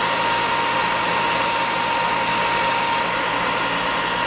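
Bench belt sander running with a steady whine as a balsa tail-surface frame is pressed against its 60-grit belt, adding a sanding hiss. The hiss stops about two and a half seconds in when the piece is lifted, and the motor keeps running.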